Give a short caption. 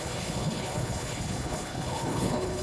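450-size electric RC helicopter in flight.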